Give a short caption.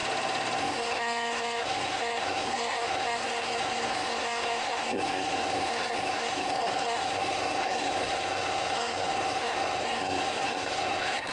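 Movie projector running: a steady mechanical clatter with a constant whine.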